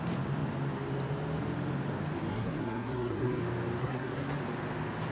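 Outdoor street traffic noise with the steady, low hum of a running vehicle engine.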